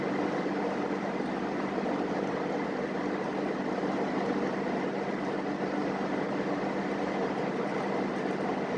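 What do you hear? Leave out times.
Steady drone of a ship's engine-room machinery, running diesel generators, with several steady humming tones. A few faint metallic clicks of hand tools now and then.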